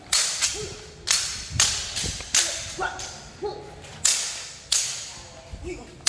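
Sword blades clashing again and again in a sparring exchange: about a dozen sharp clangs, each with a short ringing tail, coming in an irregular rhythm of one or two a second.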